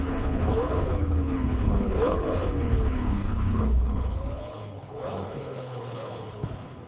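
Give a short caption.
Lamborghini Aventador's V12 engine revving: several quick blips of the throttle.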